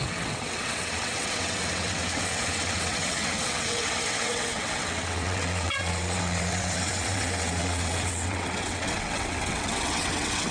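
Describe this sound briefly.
Diesel engine of a heavily loaded Mitsubishi Fuso log truck running under load as it drives up and passes close.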